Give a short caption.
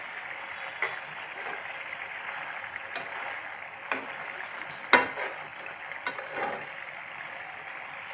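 Bitter gourd curry simmering in a steel pan with a steady bubbling hiss, while a metal slotted spoon stirs it and clinks and scrapes against the pan several times.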